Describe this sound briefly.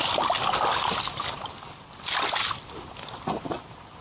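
Rubber boots splashing and squelching through mud and shallow muddy water, step after step in irregular bursts.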